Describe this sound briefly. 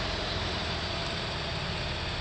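A car's engine at low speed.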